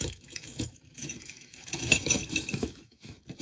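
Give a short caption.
Metal jewelry chains and pieces clinking against one another in many irregular small clicks as a necklace tangled in a pile of costume jewelry is handled and pulled loose.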